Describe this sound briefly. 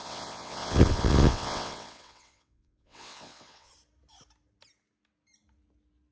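Handheld electric power tool run briefly.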